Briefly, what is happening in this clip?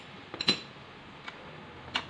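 Light metallic clicks and taps as the hardware of a shock absorber strut assembly is handled: the top mount, its studs and loose nuts.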